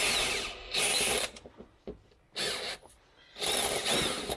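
Cordless drill running in about four short bursts, stopping and starting, as it bores a small pilot hole through the van floor.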